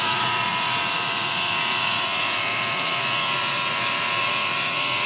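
Tattoo machine buzzing steadily while needling ink into the skin of a wrist.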